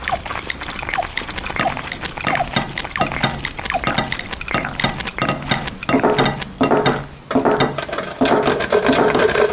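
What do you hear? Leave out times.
Many overlapping copies of the same eating soundtrack play on top of one another: a dense clatter of clicks, squelches and chewing sounds from spaghetti and paint being handled and eaten.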